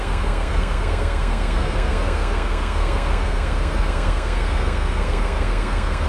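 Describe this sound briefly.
Steady in-flight noise inside an Airbus A320: a constant rush of air with a deep rumble underneath, unchanging throughout.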